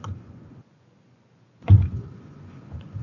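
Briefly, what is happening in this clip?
Computer keyboard and mouse clicks picked up on the microphone, in a few short clusters of taps and thumps.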